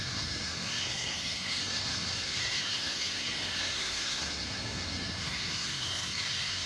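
Bench grinder motor running with a sanding wheel, a shoe sole pressed against the spinning wheel, giving a steady hum under a harsh abrasive hiss that strengthens and eases a few times as the shoe is pressed and moved.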